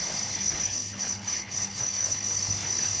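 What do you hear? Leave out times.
Spiral tube making machine running, forming perforated metal strip into a spiral filter center tube: a steady machine hum with a high whine and a few scattered clicks.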